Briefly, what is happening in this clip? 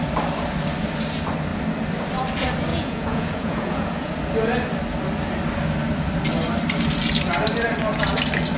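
Cheese balls deep-frying in hot oil in a wok, a steady sizzle over a low rumble.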